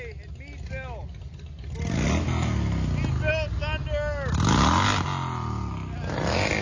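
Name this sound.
motorcycle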